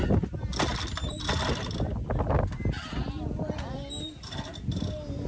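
Wind buffeting the microphone in loud gusts, with children's voices over it; a child's voice rises and falls in a drawn-out call in the middle.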